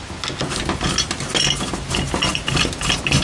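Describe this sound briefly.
Screwdriver driving the two throttle-body screws into a Rochester Monojet one-barrel carburetor: irregular metallic clicks, taps and scrapes of the screwdriver and screws on the metal casting.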